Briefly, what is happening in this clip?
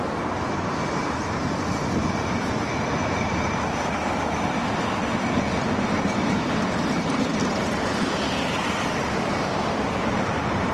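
City street traffic with trams running along the rails: a steady mix of road-vehicle and tram running noise.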